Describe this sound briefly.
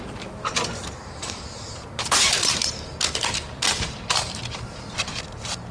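A plastic VHS tape cassette being stomped and smashed on a concrete sidewalk.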